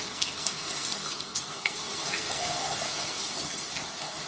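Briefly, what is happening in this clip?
Water hissing steadily from a handheld grooming-tub sprayer onto a dog's soapy wet coat as the shampoo is rinsed out, with a few short clicks and drips.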